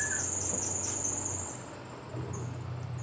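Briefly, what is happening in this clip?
Crickets chirping in a steady high-pitched chorus, with the low hum of a minivan's engine as it drives away.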